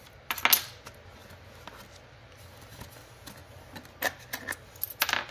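Hands handling plastic toy prizes inside a cardboard box: a few sharp clicks and knocks. The loudest comes just under a second in, and a cluster follows near the end.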